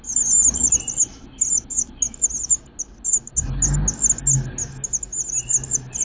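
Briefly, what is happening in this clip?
House finch nestlings, about two weeks old, begging as a parent feeds them.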